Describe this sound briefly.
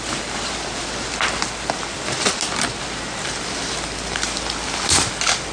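A few short, sharp clicks and snaps in near-silent surroundings.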